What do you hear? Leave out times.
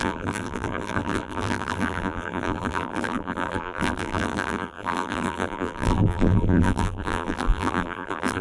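The wheels of a pushed IDS GeoRadar 4 Lite ground-penetrating radar cart rolling steadily over pavement.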